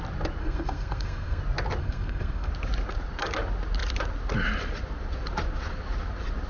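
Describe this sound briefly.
Scattered light clicks and small rattles of hands handling wires and small tools in an air conditioner condenser's control panel, over a steady low rumble.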